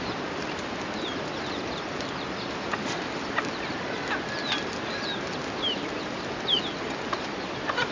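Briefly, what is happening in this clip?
Domestic chickens clucking around a farmyard, with short high chirps of small birds over a steady background hiss.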